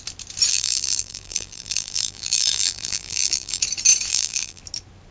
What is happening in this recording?
keys jingling
bunch of 14 old keys being drawn and jingling, recorded on Zoom H2
metal, clank, jingling, clink, keys, clatter